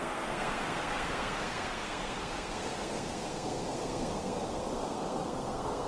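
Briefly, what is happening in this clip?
Ocean surf breaking and washing up a sand beach in a continuous, swelling rush.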